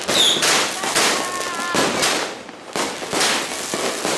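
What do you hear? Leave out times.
Fireworks and firecrackers going off close by.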